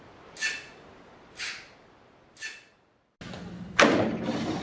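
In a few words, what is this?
LEGO machine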